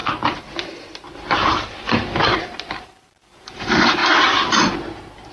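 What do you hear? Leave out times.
Kitchen knife slicing raw lamb leg into strips on a wooden cutting board: faint cutting strokes and light knocks of the blade on the wood, in about four short bursts.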